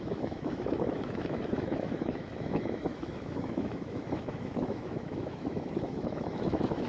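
Wind buffeting the microphone on a moving motorcycle, a rough rush that flutters up and down, with the motorcycle's riding noise beneath it.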